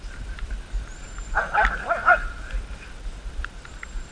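Sled dog (husky) giving a short run of whines and yelps about two seconds in, over a low steady rumble.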